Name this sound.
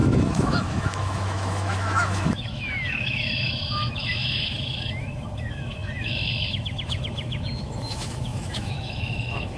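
goose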